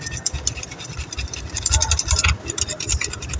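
A metal utensil stirring a Tang, sugar and water mix in a plastic bowl, scraping and clicking against the bowl in quick, irregular strokes.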